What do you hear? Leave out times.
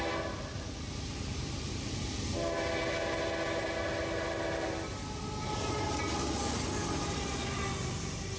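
Freight locomotive horn sounding the grade-crossing signal: long, long, short, long, the last blast held as the locomotive reaches the crossing. Under it the train's rumble grows steadily louder as it approaches.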